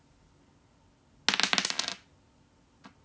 Sound effects > Objects / House appliances
Rolling die
Rolling a die on a wooden floor a couple of times. I left some space at the beginning so that people can do noise cancellation
board-game, wooden-floor